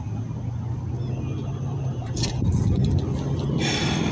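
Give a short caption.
A low steady rumble.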